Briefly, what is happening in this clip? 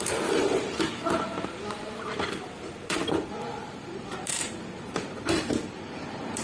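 Sharp plastic clicks, about eight of them at irregular intervals, with soft handling noise between, as fingers work the body clips of a small WLtoys K989 RC drift car to release its plastic body shell.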